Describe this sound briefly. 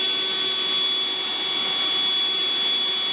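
Dirt Devil handheld vacuum running steadily with a high motor whine over a rushing hiss, sucking crumbs and debris out of a laptop's keyboard bay.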